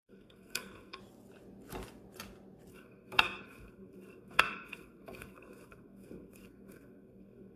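A plastic spoon stirring chopped lettuce, cucumber, celery and cilantro in a glass baking dish: irregular scrapes and light knocks of the spoon against the glass. The knocks are loudest around the middle and thin out near the end.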